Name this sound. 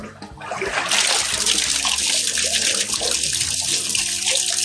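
water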